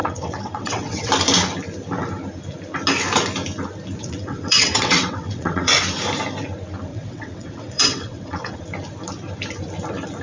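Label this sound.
spatula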